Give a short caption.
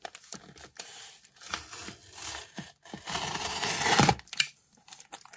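A paper mailing envelope being slit with a box cutter and torn open, its paper and plastic packaging crinkling. The tearing and rustling comes in irregular stop-and-go spells.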